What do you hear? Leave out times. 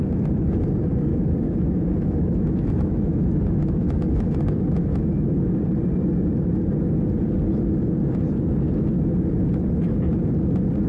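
Airbus A319 jet engines running at takeoff thrust, heard inside the cabin over the wing as a steady, loud, deep noise through the takeoff roll and liftoff.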